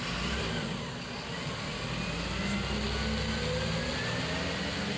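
Diesel engine of a rear-loading refuse collection truck pulling away, its pitch rising as it accelerates.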